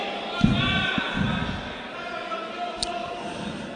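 Boxing-hall ambience: voices calling out from around the ring, with a few dull thuds from the boxers in the ring about half a second to a second in and a sharp click near the end.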